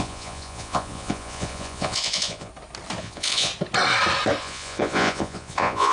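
Hands working on PEX water lines and fittings: scattered clicks, taps and rubbing, with a quick run of sharp clicks about two seconds in and louder rustling bursts around the middle.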